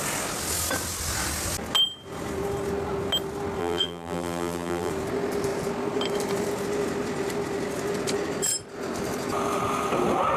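Metal lathe in a workshop: a steady machine hum broken by several sharp metallic clinks and knocks. Near the end a higher whine builds as the chuck starts to spin.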